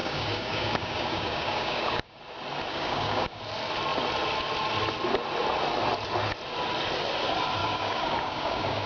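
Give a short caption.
Water running from a tap into a bathroom sink and over a lying cat, a steady hiss.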